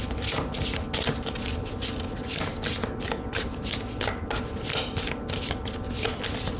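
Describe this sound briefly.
A deck of angel oracle cards being shuffled by hand.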